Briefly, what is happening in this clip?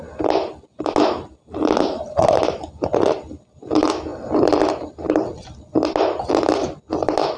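Crunching and chewing of a piece of white clay eaten raw.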